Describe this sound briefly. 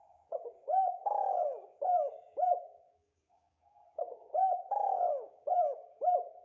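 Local Javan spotted dove (derkuku) cooing.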